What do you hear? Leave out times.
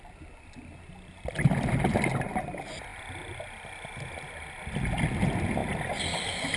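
Scuba diver breathing through a regulator underwater.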